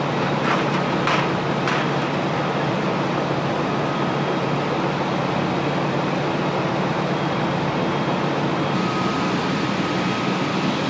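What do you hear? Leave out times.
Fire engine running steadily, a constant engine hum under a hiss.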